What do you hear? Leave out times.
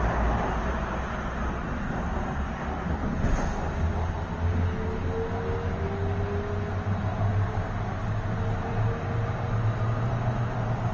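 Metro train car interior: a steady hum with thin steady tones.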